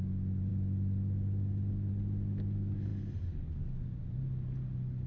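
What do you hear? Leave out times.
Nissan Skyline R32 GT-R's RB26DETT twin-turbo straight-six running under way, heard from inside the cabin.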